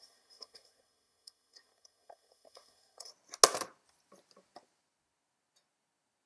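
Handling noise from a boxed Barbie accessory pack, its clear plastic window and cardboard card being moved about: scattered faint taps and crinkles, with one louder, longer rustle about three and a half seconds in.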